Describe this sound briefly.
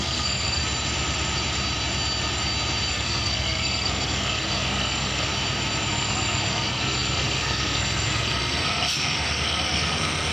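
EMD WDP-4D diesel-electric locomotive's turbocharged two-stroke 16-cylinder engine under load as it accelerates, with a loud jet-like turbocharger whine.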